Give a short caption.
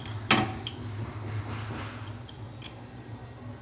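Metal tool clinks and scrapes as pliers grip and turn a small threaded plumbing fitting under a sink counter.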